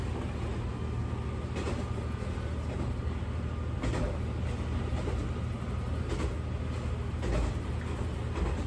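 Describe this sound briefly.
Diesel railcar running, with a steady low engine drone and scattered clicks and knocks at irregular intervals.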